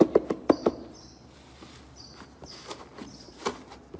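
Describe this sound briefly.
Fluffy white cloud slime being pressed and squeezed by hand, giving a run of crisp crackles and soft sticky pops.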